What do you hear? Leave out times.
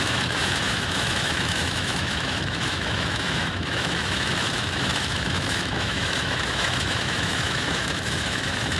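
Torrential rain beating on a car's roof and windscreen, a loud, steady, dense hiss heard from inside the cabin.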